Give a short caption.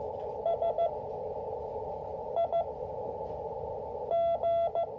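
Slow Morse code practice (W1AW, 5 words per minute) heard through an Icom IC-718 HF transceiver in CW mode.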